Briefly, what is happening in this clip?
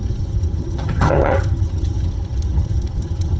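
A banana pancake sizzling faintly in a frying pan, broken by scattered clinks and knocks of cutlery and kitchenware as a fork is fetched and set on a plate.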